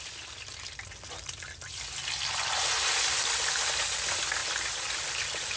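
Hot oil sizzling steadily in a wide open frying pan as chicken wings and then crinkle-cut fries deep-fry, stirred with a wire-mesh skimmer. The sizzle grows louder about two and a half seconds in.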